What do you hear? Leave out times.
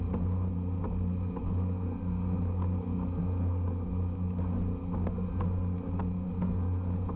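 A generic 52cc air-cooled, trimmer-type two-stroke outboard engine running steadily at speed, driving a kayak, with water splashing along the hull.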